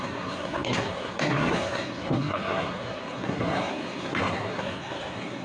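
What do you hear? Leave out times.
Jackfruit cooking in coconut milk in an aluminium pot, stirred with a metal spoon: a steady liquid bubbling and sloshing, with several sharp clinks of the spoon against the pot.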